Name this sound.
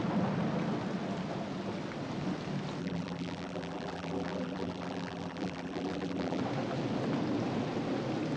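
thunderstorm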